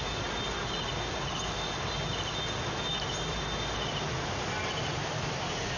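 Steady outdoor background noise dominated by a low rumble, with a few faint, short high chirps.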